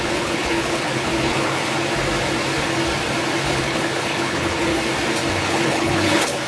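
Steady drone of kitchen ventilation or fan noise with a constant low hum, with a brief hiss about six seconds in.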